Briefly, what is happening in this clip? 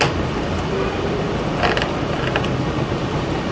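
Scattered small clicks and taps of a screwdriver on the plastic and metal parts of a laptop as its internal speaker is worked loose.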